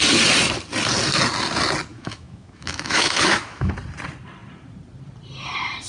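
Gift wrapping paper being torn off a present in two rips: a long one lasting about two seconds, then a shorter one about two and a half seconds in.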